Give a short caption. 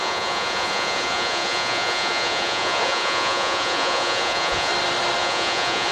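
Forced-air dog grooming dryer blowing steadily through its hose onto an Alaskan Malamute's thick coat: a constant rush of air with a steady motor whine.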